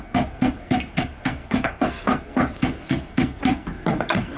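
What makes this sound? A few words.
mortar and pestle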